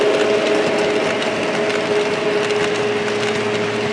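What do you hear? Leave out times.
Lionel O-gauge Texas Special F3 passenger train running on three-rail track, its motors humming steadily under a fast patter of wheel clicks.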